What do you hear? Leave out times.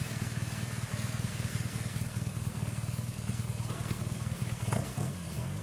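Flat-twin motorcycle engine idling through a Turbokit aftermarket silencer, steady and even.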